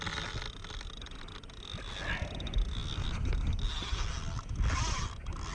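Heavy spinning reel and rod being worked against a big hooked fish: mechanical clicking and scraping from the reel over the low rumble of water and wind around the kayak, with surges about two and a half and four and a half seconds in.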